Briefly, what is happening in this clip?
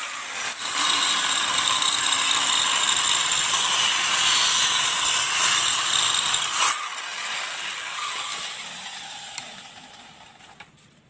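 Handheld circular saw ripping a sawo Jawa board lengthwise: a steady high motor whine mixed with the rushing hiss of the blade in the wood.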